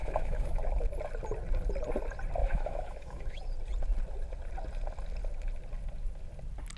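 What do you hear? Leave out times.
Underwater water noise picked up by a GoPro in its waterproof housing while snorkeling: steady low gurgling and bubbling with scattered small clicks.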